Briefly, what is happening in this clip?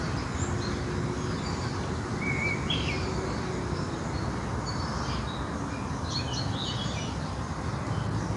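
Birds chirping and singing over a steady low background rumble.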